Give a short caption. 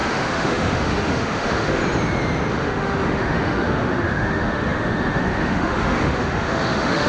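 Steady wind rush and propeller noise picked up by the onboard camera of a flying FPV model aircraft, with a faint motor whine that drifts slowly up and down in pitch.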